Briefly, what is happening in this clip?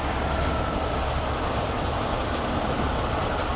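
Diesel engine of a Miller Industries Vulcan 950 rotator tow truck running steadily under load, with a steady whine over a deep rumble, as it powers the boom lifting a container.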